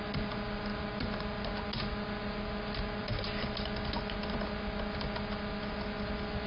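Computer keyboard keys tapped now and then, about eight separate clicks at irregular intervals, over a steady low electrical hum.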